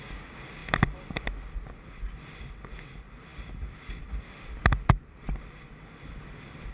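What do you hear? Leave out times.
A horse galloping on a dirt track: rumbling wind buffeting the camera's microphone over the horse's irregular hoofbeats.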